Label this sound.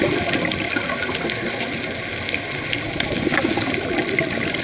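underwater noise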